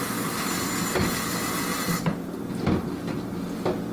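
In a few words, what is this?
tap water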